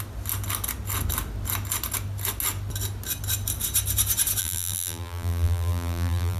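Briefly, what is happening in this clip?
A metal spoon scraping quickly around a fine wire-mesh sieve, pushing powder through it in a run of short, scratchy strokes.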